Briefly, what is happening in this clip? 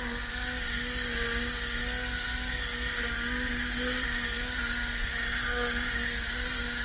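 Tornador air cleaning gun blowing compressed air into car carpet: a steady hiss with a whirring hum from the spinning nozzle tube.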